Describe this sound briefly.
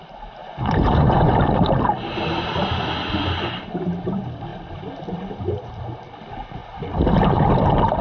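Scuba regulator breathing underwater: three breaths, each a rumbling burst of exhaled bubbles, with the high hiss of inhaling through the regulator after two of them.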